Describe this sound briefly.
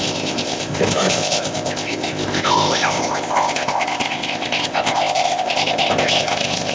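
A Ford Mustang's engine running at low speed, heard from inside the cabin, with a fast, even pulsing rattle over a low hum. Faint voices sit in the background.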